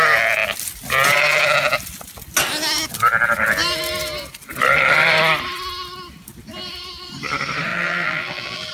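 Zwartbles sheep bleating as the flock runs in: about five loud, wavering calls in quick succession with short gaps between them.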